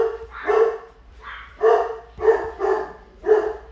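A dog barking repeatedly, a run of about six short barks.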